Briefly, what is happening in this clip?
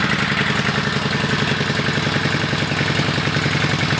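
1996 Honda Shadow ACE VT1100C1's V-twin engine running at a steady fast idle on the choke, as it does on a cold start.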